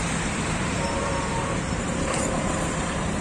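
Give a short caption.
Steady road traffic noise from cars and scooters passing on the road.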